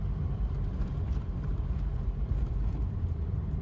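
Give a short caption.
A taxi's engine and road rumble heard from inside the moving car, steady and low.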